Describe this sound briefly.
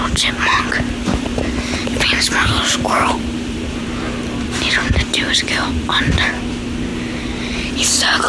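A boy whispering in short bursts over a steady low hum.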